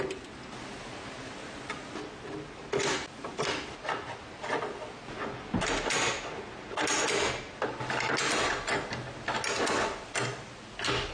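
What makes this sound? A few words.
door lock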